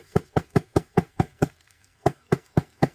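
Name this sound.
knife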